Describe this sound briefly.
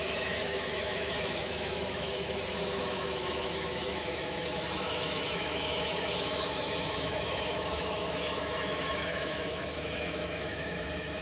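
Battle of Britain class steam locomotive 92 Squadron standing in steam.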